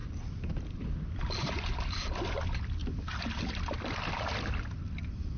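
Scattered splashing and knocking in and around a kayak, over a low steady rumble.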